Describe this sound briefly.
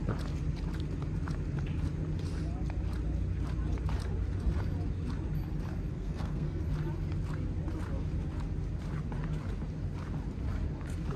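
Footsteps on wet, slushy pavement, a steady run of soft knocks, over a low steady hum of street ambience. Indistinct voices of passers-by can be heard.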